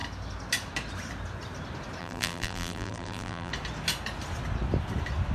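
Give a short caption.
Scattered light metallic clicks and clinks of metal parts and tools being handled at a shop hydraulic press.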